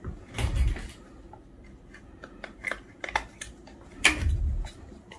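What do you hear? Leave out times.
RAM modules being fitted into a 2012 Mac Mini's laptop-style memory slots by hand: scattered small clicks and taps of the sticks against the slot and its retaining clips.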